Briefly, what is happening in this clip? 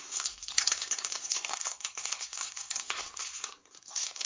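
Foil wrapper of a Pokémon trading card booster pack crinkling in dense, continuous crackles as fingers pick at it, trying to tear the sealed pack open by hand.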